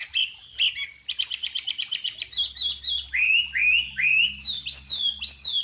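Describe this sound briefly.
Songbirds singing together: white-rumped shama (murai batu), wambi and yellow-vented bulbul (trucuk) in a dense stream of fast trills, rising and falling whistled notes and chattering phrases.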